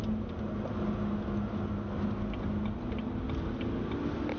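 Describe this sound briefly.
BMW 118d four-cylinder turbodiesel engine and road noise heard from inside the cabin while driving hard on track.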